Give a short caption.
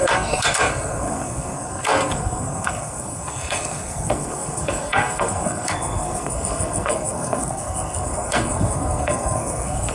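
Scattered metallic clicks and clinks of a hand wrench on the nuts of a U-bolt as they are tightened.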